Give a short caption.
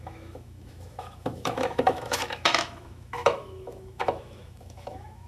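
Phillips screwdriver working the screws out of a portable cassette radio's plastic back cover: scattered sharp clicks and scrapes of metal on screw and plastic.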